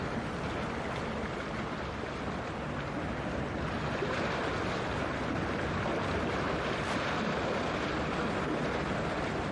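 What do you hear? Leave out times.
Steady rush of wind on the microphone mixed with waves washing, swelling gently a few times.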